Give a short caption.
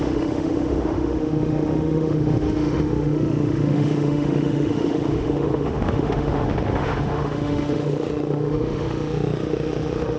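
Motorcycle engine running at a steady cruise, heard from on board the moving bike, with wind noise on the microphone.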